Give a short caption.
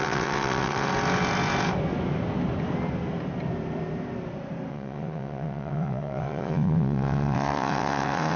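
Supercharged 6.2-litre LT4 V8 of a 2017 Camaro ZL1 pulling hard at full throttle, its pitch climbing through a string of upshifts of the 10-speed automatic.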